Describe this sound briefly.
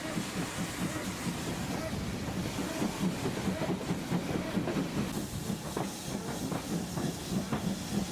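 GWR 5600-class 0-6-2T steam tank engine 5643 pulling away with its train, heard from the leading carriage: a steady hiss of steam with a clatter of wheels clicking over rail joints.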